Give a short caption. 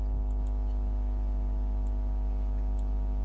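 Steady, unchanging low hum made of several even tones, with faint scattered ticks.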